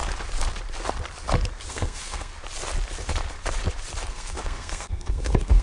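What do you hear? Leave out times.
Footsteps moving quickly through dry grass and brush, with irregular scrapes and rustles as the brush drags past, over a heavy low rumble on the microphone.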